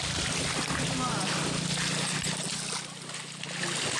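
Footsteps splashing and sloshing through a shallow stream and wet sand, with faint voices.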